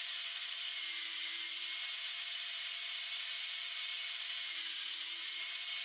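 Table saw motor and blade running at a steady speed with a high whine, then winding down near the end as the motor slows.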